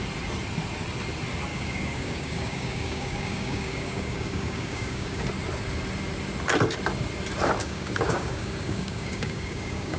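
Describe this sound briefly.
Steady hum of a Boeing 777-300ER airliner cabin, with a few sharp knocks and rustles from the seat area.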